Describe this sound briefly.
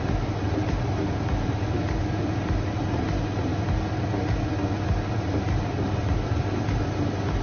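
Kikiam deep-frying in a pan of hot oil: a steady sizzle over a low hum.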